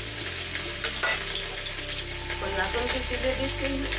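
Turmeric-coated pieces frying in hot oil in an iron wok, a steady sizzle with a sharper crackle about a second in, as pieces are added and stirred.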